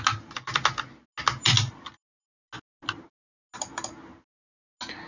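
Computer keyboard keys and mouse buttons clicking in irregular clusters of short clicks, busiest in the first two seconds and loudest just under two seconds in, then a few scattered single clicks.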